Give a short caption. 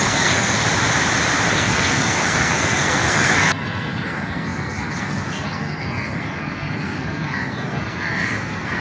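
Crows cawing over a steady background rush.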